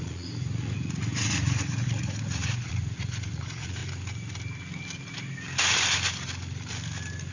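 Thin plastic fruit-cover bags crinkling as a hand handles them among the fruit clusters, in two short bursts, the second louder, over a steady low hum.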